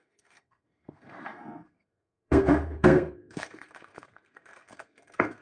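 A metal baking tray being shifted on a counter, with its baking parchment rustling. A faint rustle comes first. About two and a half seconds in there are a couple of loud knocks, then light clicks, and two more sharp knocks near the end.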